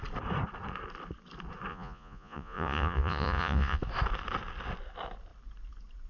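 Gill net being hauled by hand out of the river into a wooden boat: faint splashing and rustling of wet net, with a few light knocks against the hull, a little louder midway and dying away near the end.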